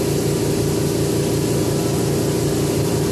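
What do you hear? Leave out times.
Air compressor running steadily, a continuous hum with a rapid low pulse, under a constant hiss.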